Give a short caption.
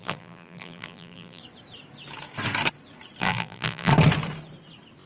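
Handling sounds of a green plastic-mesh fish trap (bubu) with a plastic bottle inside as it is turned in the hands: a few short knocks and rustles.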